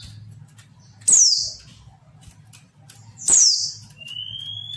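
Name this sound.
white-eye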